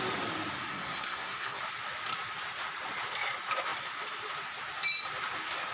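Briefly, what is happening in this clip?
Steady background hiss with a faint high whine.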